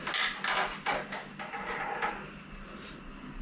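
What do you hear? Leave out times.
Irregular clicks, knocks and short rattles of tools and metal bike parts being handled while a bicycle is taken apart.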